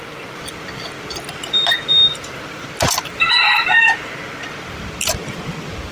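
Metal fork and spoon clinking on a ceramic plate of sticky rice: a few sharp clinks, the loudest about two and a half seconds in, one leaving a short ring. A brief pitched call, made of several short notes, sounds in the background just after the loudest clink.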